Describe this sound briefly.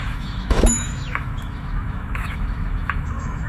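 Kitchen knife slicing a bell pepper against a plate: irregular sharp clicks and taps.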